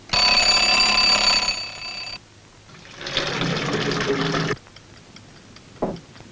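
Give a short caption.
Mechanical alarm clock: a few faint ticks.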